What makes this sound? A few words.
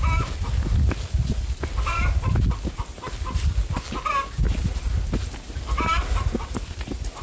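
chicken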